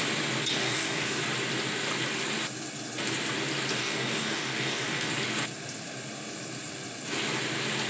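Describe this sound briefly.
Water with chicken gizzards boiling hard in a pan, a steady bubbling with a few faint clicks.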